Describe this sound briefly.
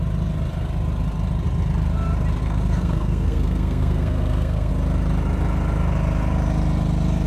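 Fishing boat's engine running with a steady drone.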